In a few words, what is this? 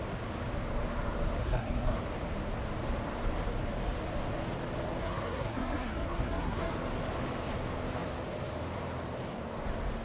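ocean surf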